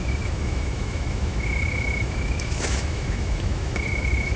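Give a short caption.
Night nature ambience.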